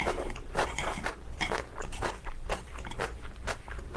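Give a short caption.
Close-miked chewing of a mouthful of kimbap and spicy glass noodles.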